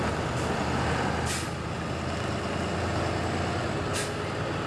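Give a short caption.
Diesel tow truck engines running, with a few short air-brake hisses.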